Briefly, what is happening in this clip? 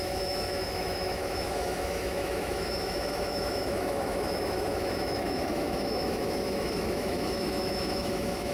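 A steady engine drone with a faint high whine that comes and goes above it.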